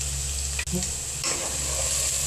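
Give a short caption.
Minced garlic sizzling faintly in hot oil in a non-stick frying pan.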